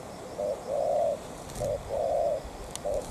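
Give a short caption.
Spotted dove cooing.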